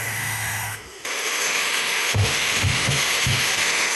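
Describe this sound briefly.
A power saw running and cutting wood.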